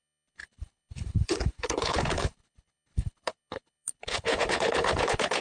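Plastic air-filter housing, with its paper filter element inside, being handled and fitted onto a piston air compressor's cylinder-head intake: scraping and scattered clicks, then a fast run of ticks, about ten a second, in the last second and a half.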